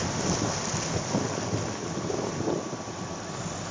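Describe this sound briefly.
Wind buffeting the microphone with a steady wash of small waves on the water.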